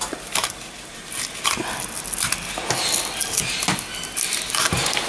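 Irregular small clicks, taps and scrapes of a thin plastic card being worked under a smartphone's glued-in battery and against its plastic housing, prying the battery free of its heat-softened adhesive.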